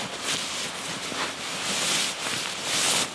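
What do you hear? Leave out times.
Nylon shell of a puffy sleeping bag rustling and swishing in irregular bursts as it is handled and spread out over a sleeping pad, with small clicks and taps.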